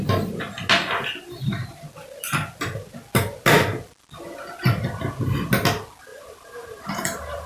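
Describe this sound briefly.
Plastic K'nex rods and connectors clicking and snapping as they are fitted together and handled, with faint rustling in between. The clicks come irregularly, about a dozen in all.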